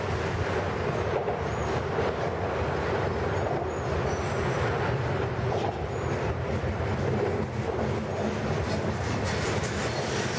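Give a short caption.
Double-stack container well cars of a freight train rolling past, a steady loud rumble of steel wheels on rail with a continuous rapid clicking.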